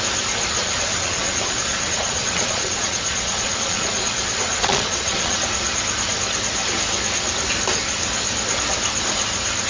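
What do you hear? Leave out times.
Steady hiss of water pouring from a pipe into an aerated koi tub.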